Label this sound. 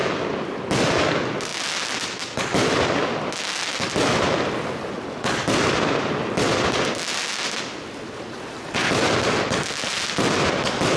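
fireworks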